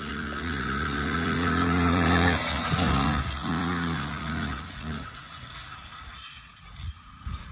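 80cc two-stroke bicycle engine running as the motorized bike rides up and past, getting louder until about two seconds in, then fading away. A few low thumps near the end.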